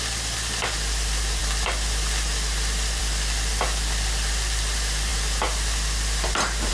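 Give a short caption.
Onions and grated carrots sizzling steadily in a frying pan, with sharp knocks from garlic being cut at a cutting board.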